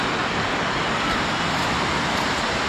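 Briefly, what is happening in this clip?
Fast-flowing Kali river rushing: a steady, even wash of water noise.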